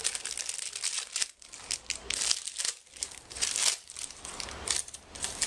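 Plastic packaging crinkling in quick, irregular crackles as it is handled.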